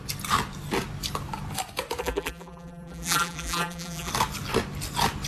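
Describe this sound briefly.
Clear ice being bitten and chewed: a fast run of sharp, brittle crunches and cracks.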